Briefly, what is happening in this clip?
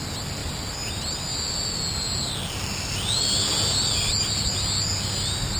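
Small quadcopter drone's motors whining in flight, the high pitch sliding up and down as it speeds up and turns.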